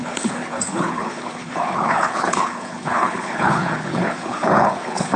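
Two Great Danes, an adult and a puppy, tugging on a rope toy: several short bursts of play growling and scuffling, with a few sharp clicks.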